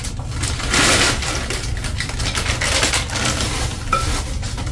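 Frozen carrot pieces shaken from a plastic bag into a pot, rattling in a few short bursts, with the bag crinkling.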